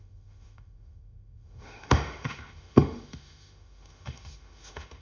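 Two sharp knocks a little under a second apart, then a few light taps: a metal handle being handled against a workbench.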